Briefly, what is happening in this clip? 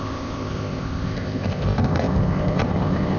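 Cummins C8.3 diesel engine of a 1996 Nova Bus RTS, heard from on board while the bus drives.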